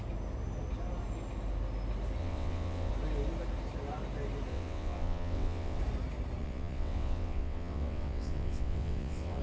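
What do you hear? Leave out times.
Cabin noise of a Transmilenio BRT bus on the move: a steady low engine and road rumble.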